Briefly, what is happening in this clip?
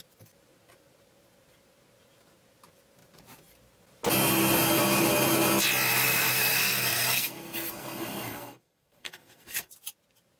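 Workshop sounds.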